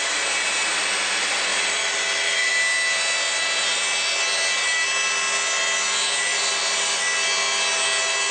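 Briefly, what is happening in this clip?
A few light wooden knocks and clatters.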